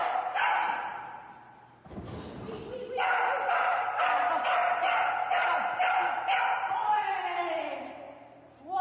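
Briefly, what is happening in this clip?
A dog barking over and over in quick runs of short barks, echoing in a large indoor arena.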